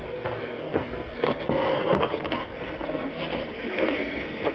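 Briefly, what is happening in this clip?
Handling noise from a handheld camera being picked up and carried.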